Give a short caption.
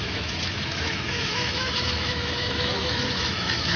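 Several small radio-controlled racing boats running at speed, their motor whines gliding up and down in pitch as they turn, over a steady hiss and low rumble.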